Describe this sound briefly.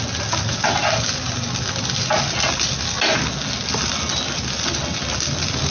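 Mustard-oil-brushed tilapia sizzling on a wire grill over glowing charcoal, a steady hiss broken by sharp, irregular crackles and pops.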